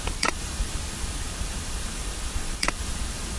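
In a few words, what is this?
computer mouse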